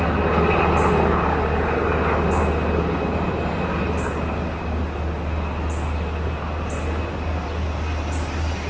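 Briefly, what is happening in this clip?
Airplane flying overhead.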